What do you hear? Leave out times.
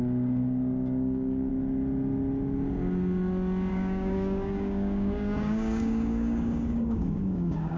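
Hyundai Genesis Coupe drift car's engine heard from inside the cabin, revving hard and rising and falling over and over with the throttle through a drift run. Tyre squeal comes in at times.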